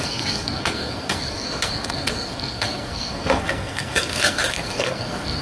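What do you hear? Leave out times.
Forest ambience: a steady, high, rapidly pulsing trill throughout, with birds calling in short rising and falling chirps. Sharp clicks and knocks of things being handled come at irregular intervals.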